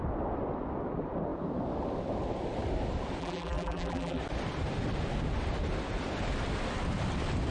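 Whitewater of a muddy, high-water river rushing and churning around a kayak. The sound is a continuous rush that turns brighter and hissier from about one and a half seconds in.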